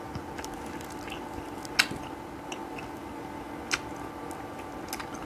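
Someone eating a homemade xylitol hard candy: mouth sounds with a few sharp clicks of the candy, the loudest about two seconds in and again near four seconds.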